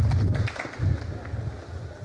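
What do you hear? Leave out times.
Scattered, sparse clapping from a small audience mixed with low footstep thuds on a stage floor.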